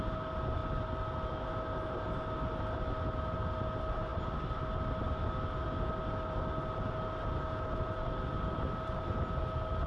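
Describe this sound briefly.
Monosem NC pneumatic planter being pulled through the field while sowing: its tractor-PTO-driven vacuum fan gives a loud, steady high whine over the constant rumble of the tractor and the planter running over the soil.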